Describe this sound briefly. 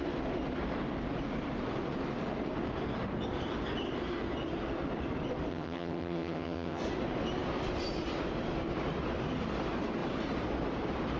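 Freight cars of a long mixed freight train rolling past close by: steady noise of steel wheels running on the rails.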